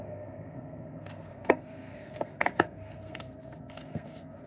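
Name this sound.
handling noise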